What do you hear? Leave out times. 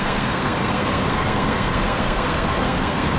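John Deere combine harvester running steadily while harvesting corn, its engine and machinery making an unbroken mechanical noise with a faint steady whine.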